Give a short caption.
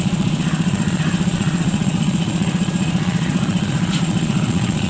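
A motor or engine runs steadily as a low drone with a fast, even pulsing.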